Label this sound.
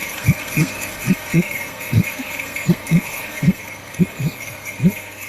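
film score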